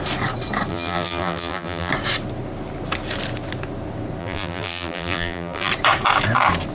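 Handling noise from a light bulb and its styrofoam packing: scattered light clicks and rustles, one sharp knock about one and a half seconds in, and a short burst of rustling near the end.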